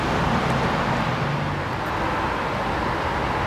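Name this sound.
traffic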